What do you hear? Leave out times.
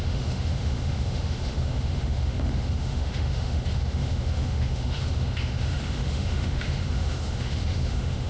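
Chicken thighs searing skin side down in butter and olive oil in a pan, scattered sizzling crackles and pops over a steady low hum.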